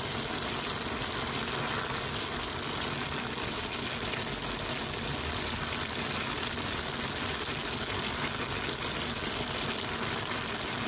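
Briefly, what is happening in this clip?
Diced chicken breast and vegetables cooking in their juices in a pan: a steady bubbling sizzle.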